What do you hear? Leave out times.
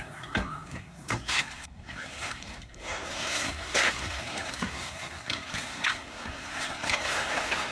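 Thin plastic rain poncho crinkling and rustling as it is clutched and shaken, with scattered sharp knocks throughout.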